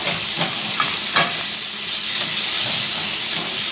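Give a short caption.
Onion, garlic and yellow chiles (chile güero) frying in a stainless steel skillet.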